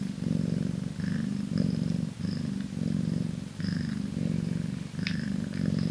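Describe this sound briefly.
Domestic cat purring softly and continuously, swelling and fading in a steady rhythm.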